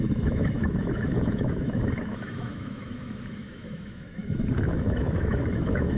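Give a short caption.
Scuba diver breathing through a regulator underwater: a short, quieter hissing inhale.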